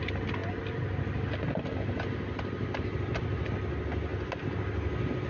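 Fishing boat's engine running steadily, with about ten sharp taps and slaps over it as a freshly landed mahi-mahi flaps on the deck.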